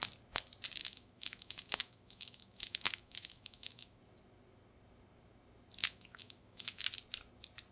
Sound effects > Objects / House appliances
Recorded on Yeti Nano. Literally, beads, on a clothing deco.
door, Beads, curtain